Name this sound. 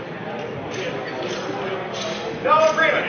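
sword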